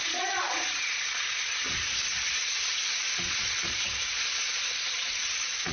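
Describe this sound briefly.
Potato wedges and tomato slices sizzling in hot oil in a non-stick frying pan, a steady high hiss, while a spatula stirs them, scraping and knocking against the pan several times.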